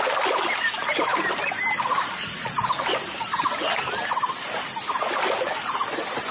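A busy chorus of short animal calls: quick clucking pulse-groups and brief chirps, several every second.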